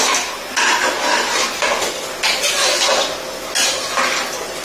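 Metal spoon stirring a thick curry in a pressure-cooker pot, knocking against the pot's metal sides in about eight sharp, unevenly spaced clicks.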